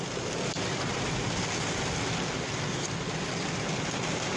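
Steady low rush of background noise inside a car, with one sharp click a little under a second in and two faint ticks later.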